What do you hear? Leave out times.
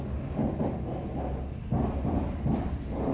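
EP2D electric multiple unit running along the line: a steady rumble of the running train with irregular knocks.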